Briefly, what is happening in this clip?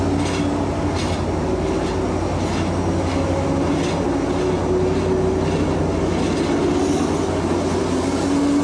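Passenger train hauled by a VR Dr13 twin-engine diesel locomotive, heard from inside a carriage as it pulls away: a steady low engine drone with tones that rise in pitch.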